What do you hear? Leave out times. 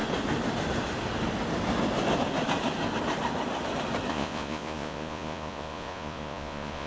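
Tail end of a mixed freight train rolling past: the steel wheels of the last freight cars running on the rails in a steady rumble that thins out as the final car goes by.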